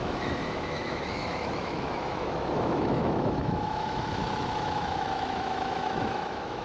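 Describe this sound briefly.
Racing kart engine running hard at speed, its pitch dipping as the driver lifts for corners and climbing again on the throttle.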